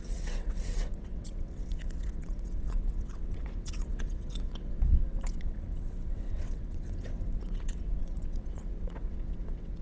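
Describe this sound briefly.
A person biting and chewing fried chicken wings close to the microphone, with scattered crisp crunches and wet mouth clicks and a few louder bites.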